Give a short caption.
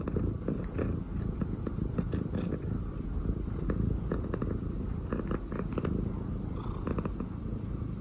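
Long-haired black-and-white cat purring steadily, a low continuous rumble, as it is stroked on the head, with faint rustles now and then.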